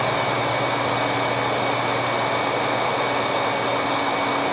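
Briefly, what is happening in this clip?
Roborock S6 MaxV robot vacuum running at maximum suction over carpet, heard up close from on top of the machine: a steady rush of air with a thin, steady high whine.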